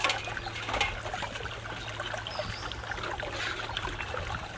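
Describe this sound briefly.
Stream water trickling and splashing while metal pots, bowls and plates are washed in it by hand.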